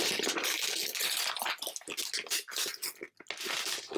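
Gift-wrapping paper crinkling and tearing as it is pulled off a wrapped book by hand, busy at first and growing sparser after about two and a half seconds.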